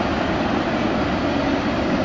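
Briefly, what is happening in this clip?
Steady noise of a double-stack container train's cars rolling away on the rails, with a few faint clicks.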